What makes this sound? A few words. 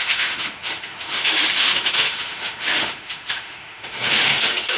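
plastic bag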